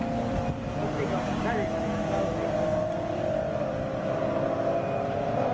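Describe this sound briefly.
A pack of BMW 3 Series race cars running at racing speed.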